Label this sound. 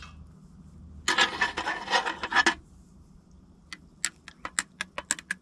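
spoon and mug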